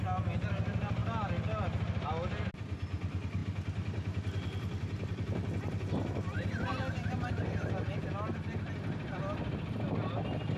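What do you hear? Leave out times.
Auto-rickshaw engine running steadily as it drives, heard from inside the passenger seat, with voices talking over it.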